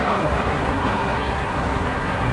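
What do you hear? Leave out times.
Dense city traffic noise: a steady din of cars and road noise.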